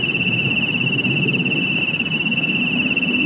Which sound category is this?
Soundscapes > Nature